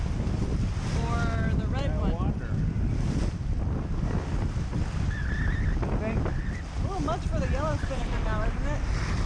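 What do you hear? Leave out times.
Wind buffeting the microphone over water rushing past a racing sailboat's hull, with faint crew voices underneath.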